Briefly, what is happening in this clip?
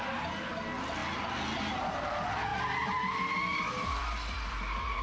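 Drift cars sliding round the track: tyres screeching while their engines rev high.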